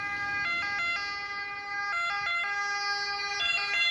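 Ambulance siren sounding its two-tone call, switching back and forth between a high and a low note.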